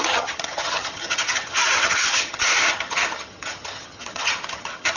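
A marker drawing on an inflated latex balloon: a run of short, squeaky, scratchy strokes, with a couple of longer strokes about one and a half and two and a half seconds in.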